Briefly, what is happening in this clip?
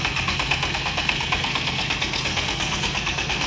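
Engine of a small portable hydraulic water well drilling rig running steadily under load, a rapid even chugging as it drives the rig's hydraulics to turn the drill rod.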